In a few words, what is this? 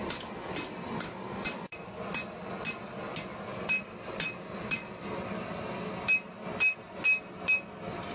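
hammer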